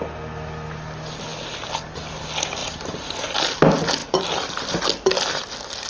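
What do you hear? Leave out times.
Gloved hands kneading minced beef and pork in a glass bowl: wet squishing of the meat and crinkling of the gloves, with a few sharp knocks.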